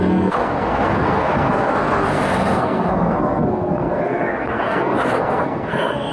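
A motorcycle engine idling steadily, cut off abruptly about half a second in. Then a steady rush of road and wind noise from highway traffic, swelling around the middle as a vehicle goes by.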